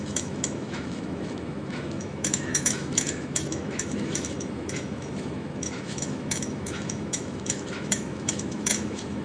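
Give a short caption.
Wet hands pressing and shaping soft semolina dough, making many faint irregular sticky clicks over a low steady room hum.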